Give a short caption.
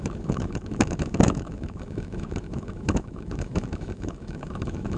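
A vehicle jolting along a rough dirt trail: steady rolling rumble with frequent irregular knocks and rattles from the bumps, and wind on the microphone.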